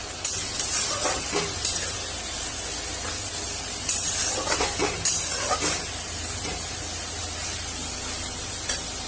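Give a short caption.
Tomato, green chilli and ginger paste sizzling steadily as it fries in hot oil in a metal kadai. A flat metal spatula stirs it, scraping and knocking against the pan a few times.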